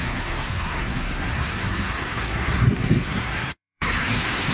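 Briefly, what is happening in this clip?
Heavy rain falling with a steady hiss and a low rumble underneath.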